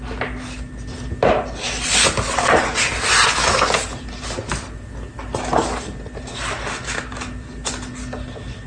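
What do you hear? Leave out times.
Pages of a paper booklet being turned and handled: repeated uneven rustles and flaps of paper.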